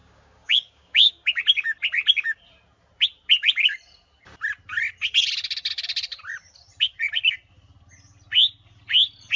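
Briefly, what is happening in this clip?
Red-whiskered bulbul of the Huế strain singing.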